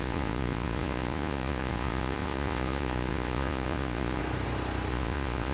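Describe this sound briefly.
Four-stroke gas engine of a longtail mud motor pushing a jon boat under way, running steadily at a high throttle setting.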